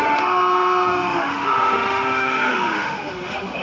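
A young feeder bull mooing: one long call lasting about three seconds, its pitch dropping at the end.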